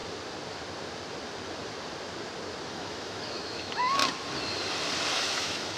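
Steady rush of a small waterfall pouring into a rock pool. About three and a half seconds in there is a short high-pitched cry and a sharp slap as a person plunges into the pool, followed by a burst of splashing water that swells and dies away.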